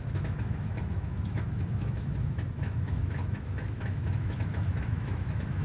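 Steady low rumble of wind on the microphone, with irregular light ticks and taps scattered through it, several a second.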